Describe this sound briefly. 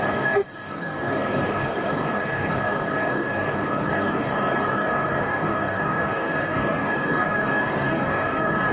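Cabin noise of an Aérospatiale AS350B Squirrel helicopter in flight, heard from inside the cockpit: its Turbomeca Arriel turboshaft and rotors give a steady, loud noise with a constant high turbine whine.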